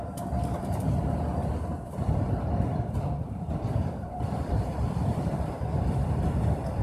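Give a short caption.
Road noise inside a moving vehicle: a continuous low rumble from tyres and drivetrain that swells and eases as the vehicle drives along.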